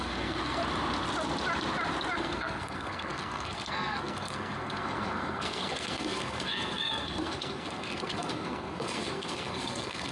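Farmyard birds calling in short bursts, a cluster about one to two seconds in and the loudest calls about six seconds in, over the faint crackle of kindling catching in a wood stove.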